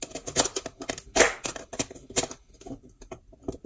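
Handling sounds from wiring a plastic switch board: irregular small clicks and scratchy scrapes as a screwdriver and a wire end are worked into the screw terminals of a switch and a socket.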